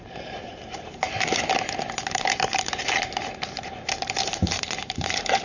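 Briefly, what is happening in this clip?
Foil trading-card pack being torn open and crinkled by hand.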